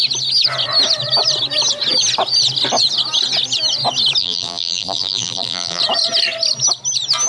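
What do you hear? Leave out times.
A crowded brood of young chicks peeping constantly in high-pitched chorus, with scattered lower clucking calls among them. A steady low hum runs underneath.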